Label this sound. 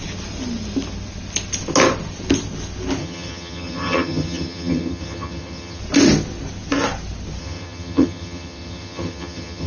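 sewing machine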